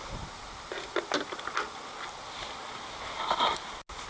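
A few light clicks and taps: a group about a second in and a few more near the end, over a faint steady background hiss.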